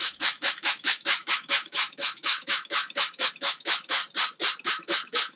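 Hand-held trigger spray bottle squeezed over and over, about four short hissing spritzes a second, misting water onto laid-out merino-silk fibre to soak it through for wet felting.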